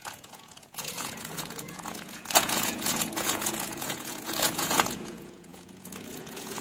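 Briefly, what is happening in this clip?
Packaging being handled and opened, crinkling and rustling faintly with a few sharp crackles. It comes in spells: a long one after a quiet start.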